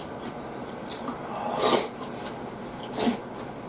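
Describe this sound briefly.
Eating sounds: a metal spoon working a handheld bowl of food, with chewing and slurping, in about five short noisy bursts.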